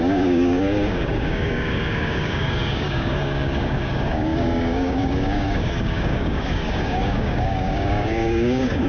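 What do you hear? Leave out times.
A 2023 KTM 300 XC's fuel-injected single-cylinder two-stroke engine being ridden hard, revving up and down over and over as the throttle is opened and closed.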